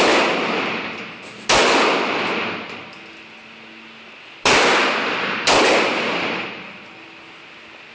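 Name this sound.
gunshot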